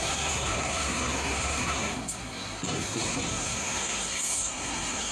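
Dump truck's diesel engine running steadily, its note dropping away suddenly about two seconds in. Short air-brake hisses follow as the truck creeps back.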